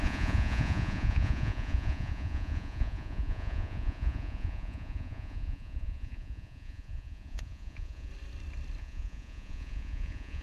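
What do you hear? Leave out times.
Riding sounds of a motorcycle: wind buffeting the microphone over engine and tyre noise.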